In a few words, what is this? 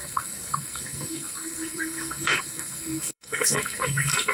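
utensils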